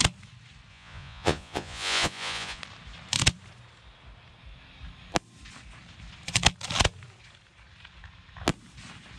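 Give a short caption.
Professional 1.3G aerial firework shells firing from mortar racks and bursting: around twenty sharp booms at irregular intervals, some in quick pairs or clusters.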